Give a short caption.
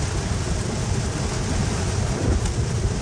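Steady noise of heavy rain on the car and tyres running on a soaked road, heard from inside a Tesla Model 3's cabin: a low rumble under an even hiss.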